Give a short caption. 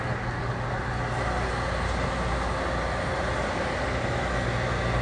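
Steady shop ambience: a low hum under an even rushing noise, with no distinct events.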